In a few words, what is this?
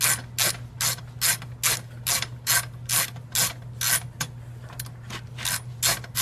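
ratchet wrench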